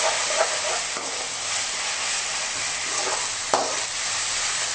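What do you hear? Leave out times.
Chopped onions, garlic and green chili paste sizzling steadily in hot oil in a metal kadai, being fried until the raw smell of the paste goes off. A metal spoon scrapes and knocks against the pan at irregular intervals as it stirs.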